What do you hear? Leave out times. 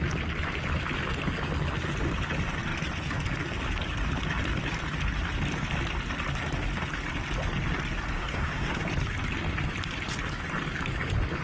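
Steady trickle of water pouring from a concrete drainage pipe outlet into an irrigation channel, with a handful of short sharp clicks scattered through.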